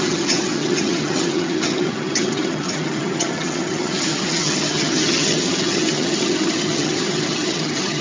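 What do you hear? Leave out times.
Sliced beef sizzling as it is stir-fried in a wok, with a spatula scraping and knocking against the pan now and then over a steady low hum.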